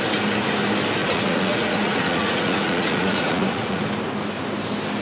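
Sack printing press running in a factory: loud, steady machine noise with a steady low hum underneath.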